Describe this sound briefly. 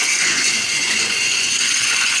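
Battery-powered toy Thomas the Tank Engine running round plastic track, its small geared motor giving a steady high whirring rattle.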